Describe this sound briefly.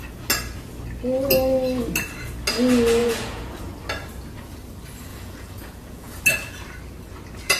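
Knife and fork clinking and scraping on plates as people eat, in scattered sharp clicks.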